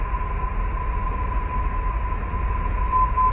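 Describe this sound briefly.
Navigation radio audio through the headset.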